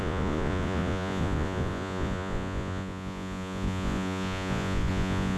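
Rough ocean surf washing against lava-rock cliffs, a steady rush of churning water, with wind on the microphone.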